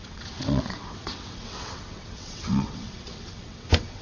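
Two brief low vocal sounds, then a single sharp knock near the end as the black-light bulb and its lamp are set down on the countertop.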